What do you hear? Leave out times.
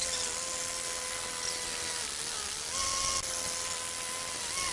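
Old diesel crawler bulldozer running steadily under load while it pushes snow: a constant high whine over the engine.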